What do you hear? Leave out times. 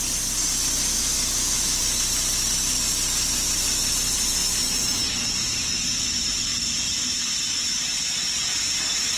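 Portable band sawmill running, its engine steady while the blade saws through an ash log.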